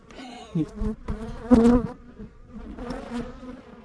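Bees buzzing close around a wild hive hanging under a rock overhang: a steady droning hum that swells louder for a moment a little under two seconds in as bees pass near.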